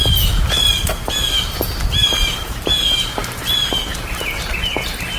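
A songbird calling over and over, a short call repeated about twice a second, with faint regular clicks underneath.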